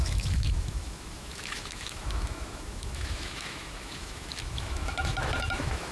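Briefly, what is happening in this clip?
Water trickling and splashing in uneven spurts, over a low rumble of wind on the microphone.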